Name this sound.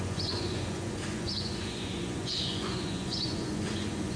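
bird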